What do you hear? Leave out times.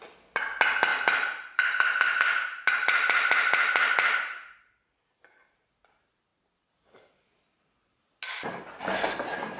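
Hand plane shaving a maple tabletop: long runs of fast rasping strokes with short pauses between them.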